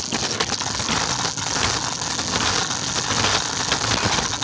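Scooter rolling fast over a concrete sidewalk: a loud, steady, rough rattling noise full of small clicks and knocks from the ride.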